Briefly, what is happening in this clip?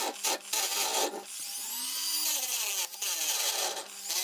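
Dremel rotary tool with a cutoff disc cutting into the metal bushing of a circuit breaker. The motor's whine drops in pitch as the disc bites and climbs back as it is eased off, with the grinding breaking off briefly many times.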